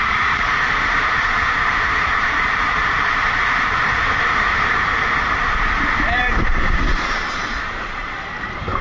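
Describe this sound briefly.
Steady rushing of water as a rider slides down an enclosed water slide.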